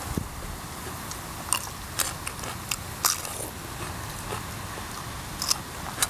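Close-up eating sounds: chewing and crunching with irregular crisp clicks and mouth noises as curry and raw green vegetables are eaten, over a steady low rumble.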